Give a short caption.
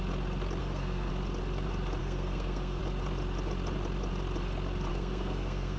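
Fishing boat's engine running steadily under way.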